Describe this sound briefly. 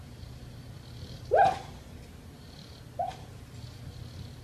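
American Bulldog barking in her sleep while dreaming.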